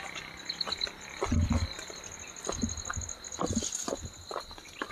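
Footsteps on a rocky dirt trail, uneven steps with two louder ones about a second and a half and three and a half seconds in, over a steady high chirring of insects.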